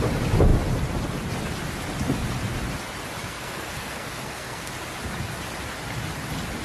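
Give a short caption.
Heavy, steady rain with rolling thunder.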